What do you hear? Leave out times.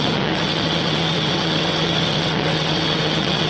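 Forklift engine running steadily while it powers a hydraulic rotating clamshell bucket.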